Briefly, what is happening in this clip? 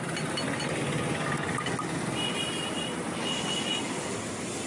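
Busy street-stall ambience: a steady wash of traffic noise and background voices.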